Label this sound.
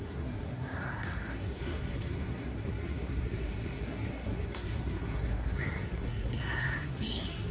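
bird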